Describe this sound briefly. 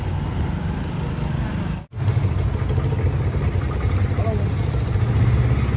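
Roadside street noise dominated by a steady low engine rumble of passing and idling traffic.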